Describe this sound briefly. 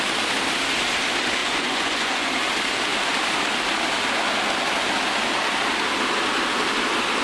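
Four-wheeled mechanical corn thresher running steadily while shelling cobs: a loud, dense, unbroken noise of the threshing machine with kernels and husks passing through it.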